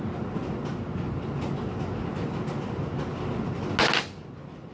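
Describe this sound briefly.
Steady low room hum.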